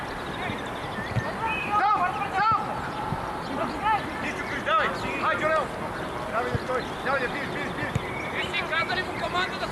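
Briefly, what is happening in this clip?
Shouts and calls from football players and coaches across the pitch, unclear words over a steady outdoor background.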